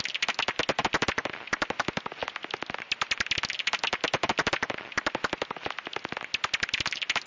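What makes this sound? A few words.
bat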